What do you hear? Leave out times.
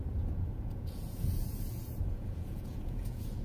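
Steady low rumble of a car's engine and tyres heard inside the cabin while driving slowly.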